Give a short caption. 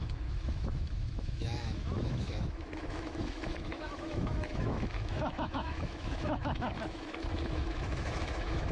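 Wind buffeting the microphone and tyres rumbling over a gravel and concrete road as a mountain bike coasts fast downhill.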